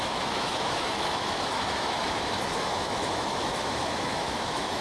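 Glacier-fed mountain river rushing over boulders in white-water cascades: a loud, steady rush of water.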